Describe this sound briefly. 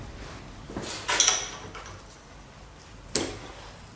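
Steel parts and a spanner clinking and scraping as the tool holder is unbolted and lifted off the head of a metal-working shaper. There are about half a dozen separate sharp metal clinks, some ringing briefly, with rubbing between them.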